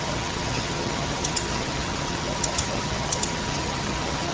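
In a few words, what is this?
clicks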